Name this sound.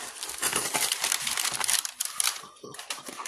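cardboard box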